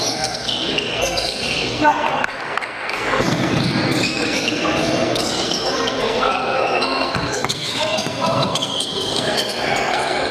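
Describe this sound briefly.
Basketball game sound in a gym: a ball bouncing on the hardwood floor among many short thuds, over indistinct shouting and chatter from players, all echoing in the large hall.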